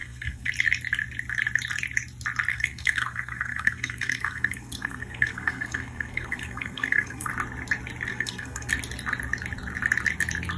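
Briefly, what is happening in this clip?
Irregular dripping, trickling sound: many quick soft ticks running on over a low steady hum.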